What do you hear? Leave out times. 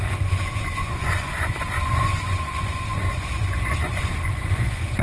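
Kiteboard planing over sea chop: rushing water and wind buffeting the camera, with a steady thin whistle underneath.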